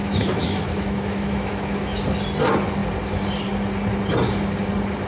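Front-loading washing machine running with a steady hum. Two short knocks stand out, a little under three seconds in and again about a second and a half later.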